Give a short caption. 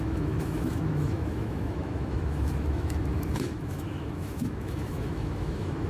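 Plastic-wrapped coils of electrical cable being handled, giving a few short knocks and clicks.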